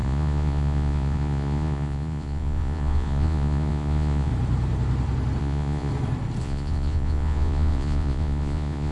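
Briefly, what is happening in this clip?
Semi-truck's engine and road noise heard inside the cab while driving, a steady low drone that swells and eases several times.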